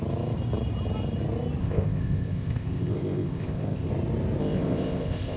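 A large crowd of motorcycles running together at low speed: a dense, steady rumble of many engines, with some voices mixed in.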